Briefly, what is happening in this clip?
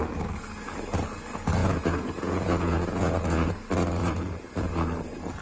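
Electric mixer running, beating butter and confectioner's sugar together, with a steady motor hum whose loudness swells and dips as the beaters work through the mixture.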